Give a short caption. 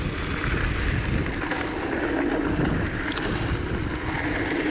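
Rockrider mountain bike rolling over a rocky dirt singletrack: the tyres crunch over stones and the bike rattles and knocks over the bumps without letup.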